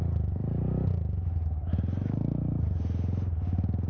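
Honda Grom's small single-cylinder engine revving up and easing off several times as the rider tries to lift a wheelie on a snowy road; the front wheel does not come up.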